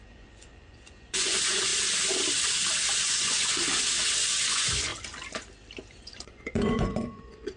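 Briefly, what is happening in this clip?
Kitchen tap running into a glass bowl of dried jujubes as they are rinsed by hand.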